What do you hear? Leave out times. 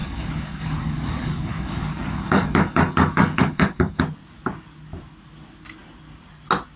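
Cleaver chopping leafy greens on a round wooden chopping board.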